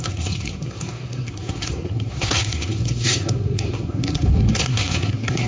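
Dog crunching and chewing Fita crackers, a run of irregular crisp crunches with a sharper crack about two and a half seconds in and a dull thump about four and a half seconds in.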